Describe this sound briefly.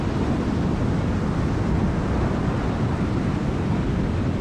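Ocean surf breaking and washing up a sandy beach, with wind rumbling on the microphone.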